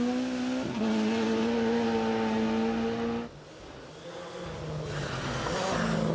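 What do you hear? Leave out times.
Rally cars at full throttle.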